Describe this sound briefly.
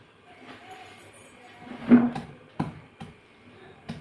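Wet slate pencil pieces crushed under a hand-held stone on a stone countertop: irregular sharp crunches and clicks.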